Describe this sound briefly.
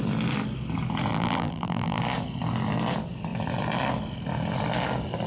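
Rally-car engine noise in a service tent. First a steady, even engine drone.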